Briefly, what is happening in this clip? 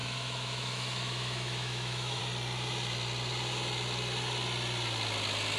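Massey Ferguson 7250 DI tractor's three-cylinder diesel engine working under the weight of a fully loaded trolley of earth.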